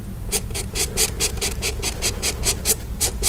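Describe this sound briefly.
Pencil sketching on paper close to the microphone.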